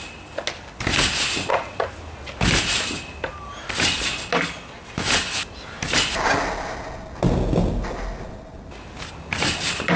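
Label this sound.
trampoline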